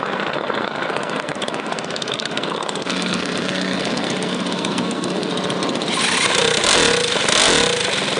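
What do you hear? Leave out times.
Mini bike engines running and revving, their pitch rising and falling.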